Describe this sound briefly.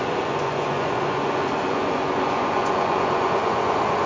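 Cabin noise inside a moving MAN NL323F A22 city bus.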